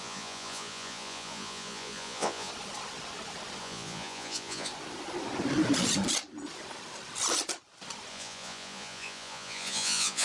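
Cordless impact driver driving screws through small steel angle brackets into a pine frame, in three short bursts about six, seven and a half and ten seconds in, the first building up over about a second and the loudest. A single sharp click comes earlier.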